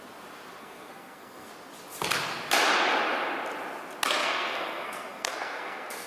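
A fastpitch softball striking hard during pitching practice: four sharp knocks, the second the loudest, each ringing out with a long echo in a gymnasium.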